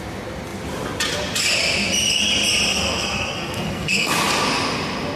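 A few sharp knocks in a large badminton hall: one pair about a second in and another about three and a half seconds in, each followed by a high ringing tone that fades within a second, over the low hum of the hall.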